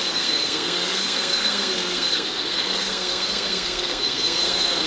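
Upright vacuum cleaner running as it is pushed over carpet, close to the microphone: a loud, steady rushing hiss with a high, thin motor whine over it.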